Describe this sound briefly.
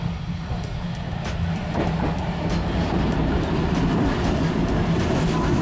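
Purple Randen (Keifuku Electric Railroad) tram pulling in along a station platform. Its wheels rumble steadily on the rails.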